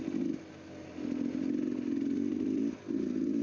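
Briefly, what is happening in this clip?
Dirt bike engine revving up and down in repeated throttle bursts, dropping back briefly between them as the rider rolls off, with a few sharp knocks.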